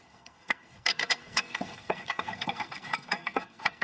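Hand ratchet clicking rapidly as a brake caliper carrier-to-hub bolt is run in, starting about half a second in.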